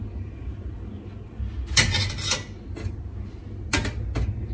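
A spoon clinking against a small bowl of dipping sauce: a cluster of light clinks about two seconds in, then two sharp knocks near the end, over a low steady hum.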